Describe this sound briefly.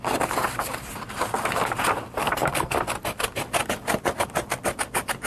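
Scissors cutting a curve through red cardstock.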